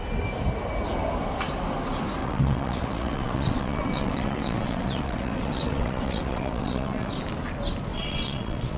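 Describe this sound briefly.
Small birds chirping over and over in quick, short notes, over a steady low rumble of road traffic.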